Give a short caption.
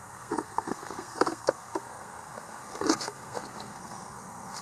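Irregular sharp clicks, taps and knocks of a white plastic RV roof-vent lid being worked onto its aluminium hinge and frame.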